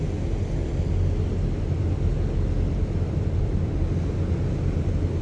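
Cruise ship's thrusters running as it moves off the pier, a steady low rumble with the water churning beside the hull.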